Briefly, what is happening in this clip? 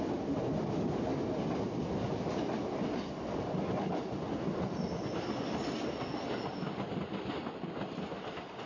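Tokyo Metro 10000 series electric train pulling out and gathering speed, its traction motors whining up in pitch over a growing rumble and wheel clatter.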